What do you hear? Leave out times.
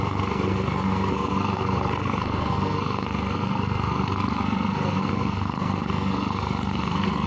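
Helicopter's engines and rotors running steadily on the ground, a loud even hum that holds without change.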